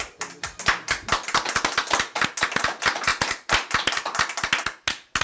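Hand clapping from a small group, dense and fast at first, then thinning to a few last claps near the end.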